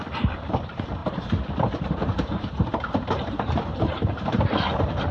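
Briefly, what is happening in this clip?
Wild hogs chewing and tearing at a deer carcass: a dense, irregular run of wet crunches and knocks.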